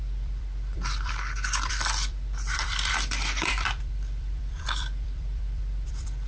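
Handling noise from a slide sandal and its card hang tag being turned in the hands: rustling and a few sharp clicks, bunched about one to three seconds in, with one sharp click the loudest, over a faint low hum.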